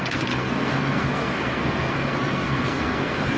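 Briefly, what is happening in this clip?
Continuous inkjet coding printer running with a steady hum, over which keypad presses make light scattered clicks.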